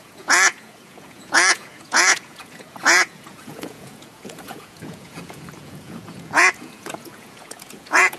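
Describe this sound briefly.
A duck quacking in short single quacks, seven of them, irregularly spaced.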